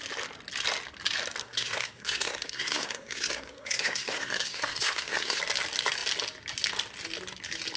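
Ice cubes and water rattling hard inside a glass-and-metal-tin cocktail shaker, shaken rapidly and continuously to mix a fruit drink.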